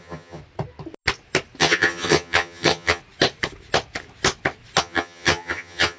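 A spoon tapping as it spreads chopped leek filling over bolani dough, striking through to the metal tray beneath, in quick even taps about four a second.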